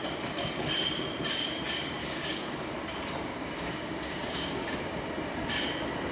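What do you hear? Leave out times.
Bergen light rail tram (Stadler Variobahn) running through a tunnel: a steady rumble of wheels on rail.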